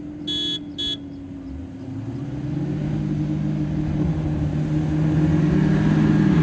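Two short car-horn toots about half a second in, giving the start signal. Then a Suzuki Jimny and a Toyota Fortuner launch side by side under hard acceleration, their engines revving and rising in pitch and getting louder over the next several seconds.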